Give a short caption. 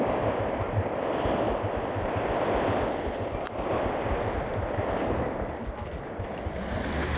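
Small lake waves washing and breaking onto a stony shore, with wind buffeting the microphone.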